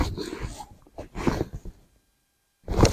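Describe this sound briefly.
Wind buffeting the camera microphone in rough, rumbling gusts, about three of them, each cutting off abruptly into silence.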